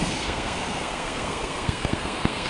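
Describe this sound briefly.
Steady rushing noise of waves breaking on a sandy beach.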